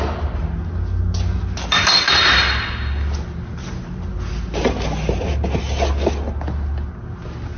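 Flat steel pieces being set down and shifted on a steel workbench: a few sharp metal clinks, the loudest about two seconds in with a short ring, then quieter handling clatter.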